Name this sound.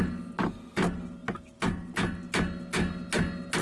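hammer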